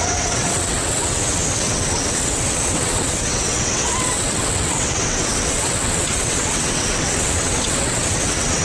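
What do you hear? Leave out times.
A chorus of cicadas droning high-pitched and continuously, the pitch rising and falling in a slow, regular cycle, with a few faint snaps, likely twigs under the monkeys.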